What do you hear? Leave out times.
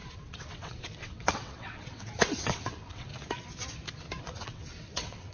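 Badminton rackets striking a shuttlecock in a fast doubles rally: a string of sharp smacks.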